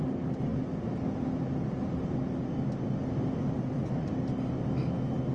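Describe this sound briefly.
Steady cabin noise inside an Embraer ERJ-145 regional jet climbing out after takeoff: the rush of air and the drone of its rear-mounted Rolls-Royce AE 3007 turbofan engines, with a low steady hum.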